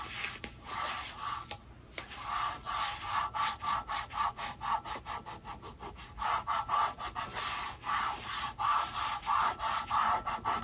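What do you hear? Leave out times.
Hands rubbing transfer tape down onto a tumbler to stick a vinyl name.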